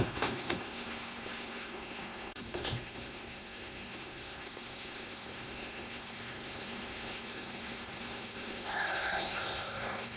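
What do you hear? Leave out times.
Steady, high-pitched drone of a dense insect chorus throughout, with a few short falling mews from a calico kitten and a handful of sharp knocks on its plastic crate.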